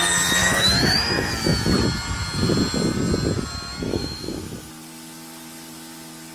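Electric motor and propeller of a radio-controlled model seaplane whining, its pitch rising about a second in, over rough low rumbling noise. About four and a half seconds in it cuts abruptly to a steady low hum of several tones, which slides down in pitch near the end.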